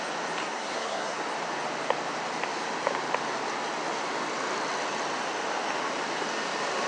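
Steady rushing of a large waterfall and white-water river, the Great Falls of the Passaic, heard from above, with a few faint clicks about two to three seconds in.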